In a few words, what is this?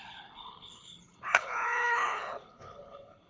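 cat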